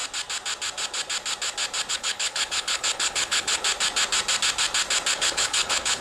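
Spirit box (necrophonic app) scanning through radio frequencies: a rapid, even pulsing of static, about eight pulses a second, growing slightly louder.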